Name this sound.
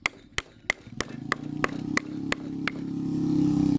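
rooster; shell cracking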